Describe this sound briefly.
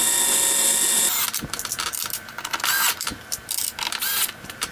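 Cordless power screwdriver driving screws into a dishwasher door panel.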